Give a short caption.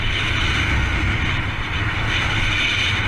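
Wind rushing over a handlebar-mounted action camera on a fast downhill run, mixed with mountain bike tyre noise on wet tarmac.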